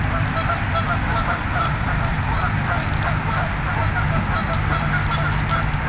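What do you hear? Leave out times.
Birds calling in many short, repeated notes over a steady low hum.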